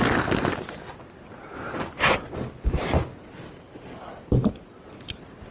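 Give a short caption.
Crinkling and rustling of paper-wrapped packs of fiberglass insulation being handled, with soft knocks and scrapes as a pink fiberglass batt is laid and pressed into a wooden roof cavity.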